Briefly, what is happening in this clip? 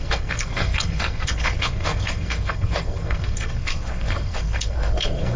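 Close-up mouth sounds of someone eating soaked rice (pakhala): wet chewing and lip-smacking.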